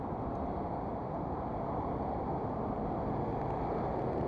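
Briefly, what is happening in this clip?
Steady rumble of wind and road noise from riding an automatic scooter through city traffic, with the scooter's engine and passing vehicles mixed in.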